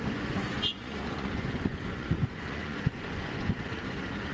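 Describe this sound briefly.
Kobelco SK200 hydraulic excavator's diesel engine running steadily under load while it digs and loads sand into a dump truck.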